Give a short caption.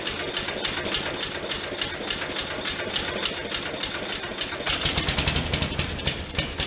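Farm King MTD 990 garden tractor's 16 hp Briggs & Stratton cast-iron single-cylinder engine running cold after a cold start, with a rapid even chuff of firing strokes.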